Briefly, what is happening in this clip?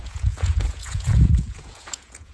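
Footsteps on sandy, pebbly ground, irregular steps throughout.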